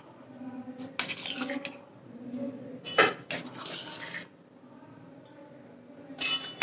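Steel tablespoon clinking and scraping against a stainless-steel mesh sieve as spoonfuls of sugar are tipped in, in four short bursts with quiet gaps between them.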